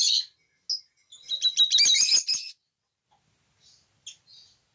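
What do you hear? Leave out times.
Peach-faced lovebirds chattering: three bursts of rapid, shrill chirps with pauses between them.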